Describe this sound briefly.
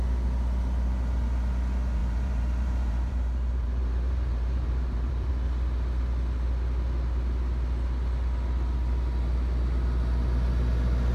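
MQ Power WhisperWatt 45 diesel generator's Isuzu four-cylinder diesel running at a steady speed, a constant low drone.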